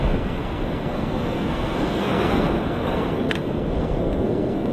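Ocean surf breaking and washing around, with wind buffeting the microphone, as a steady roar of noise. A single brief tick about three and a half seconds in.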